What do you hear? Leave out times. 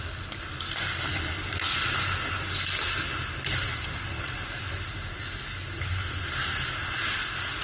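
Ice hockey skates scraping and carving on the ice, broken by a string of sharp cracks of sticks hitting pucks and pucks striking the boards.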